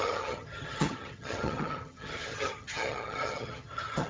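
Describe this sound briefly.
A man breathing hard during a bodyweight exercise.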